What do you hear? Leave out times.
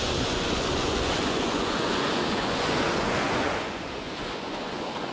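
Ocean surf washing around the wading angler's legs, with wind buffeting the microphone.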